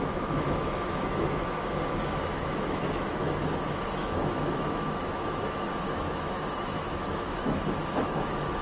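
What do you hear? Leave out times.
Silverliner V electric railcar running, heard from inside the cab: a continuous rumble of wheels on rail with a steady electrical whine.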